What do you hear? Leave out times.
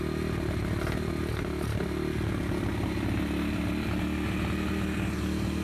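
Honda Dax's 140cc YX single-cylinder four-stroke engine running steadily through a Stage Japan exhaust.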